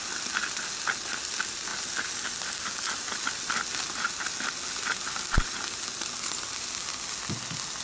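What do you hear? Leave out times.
Beef ribeye steak searing on a hot flat-top griddle.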